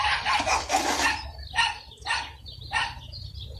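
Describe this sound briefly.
A dog barking over and over, many short barks in quick, irregular succession.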